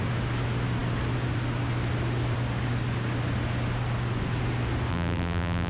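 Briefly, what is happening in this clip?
Piper Turbo Saratoga's turbocharged six-cylinder engine and propeller in steady cruise: a constant loud drone with a strong low hum, under a rush of air noise.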